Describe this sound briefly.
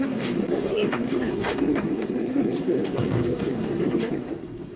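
Light metallic clinks and rattles of a forged steel axe head and blacksmith's tongs handled on an anvil, some ringing briefly, over a steady low hum.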